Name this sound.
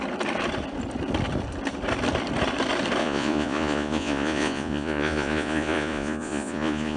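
cart wheels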